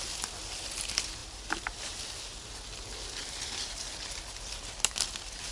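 Leafy branches of a cornelian cherry tree rustling as berries are picked off by hand, with a few sharp clicks from twigs and berries.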